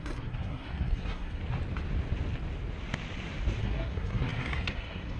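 Wind buffeting the microphone of a camera riding along on a mountain bike, over a steady low rumble of knobbly tyres on a dirt trail, with a few sharp knocks and rattles as the bike goes over bumps.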